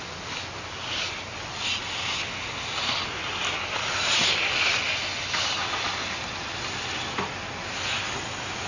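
Inline figure skate wheels (Synergy 89A, 72 mm) rolling on a hard tennis-court surface: a hiss that swells and fades with the skater's strokes, loudest about halfway through. A few sharp clicks are scattered through it.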